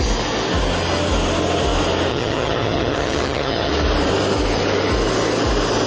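Instant Pot Duo Crisp pressure cooker venting steam through its valve in a quick pressure release at the end of pressure cooking: a steady hiss.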